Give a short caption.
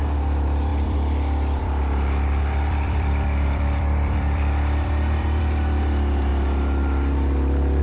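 Walk-behind two-wheel tractor engine running steadily under load as it pulls a plough through the soil.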